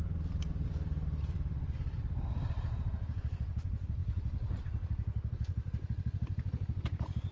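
TVS Ntorq 125 scooter's single-cylinder engine easing off as the scooter rolls to a stop, then idling with an even low pulsing beat. A few small clicks are heard.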